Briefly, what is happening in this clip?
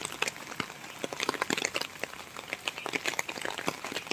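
Steady rain falling, a dense patter of drops.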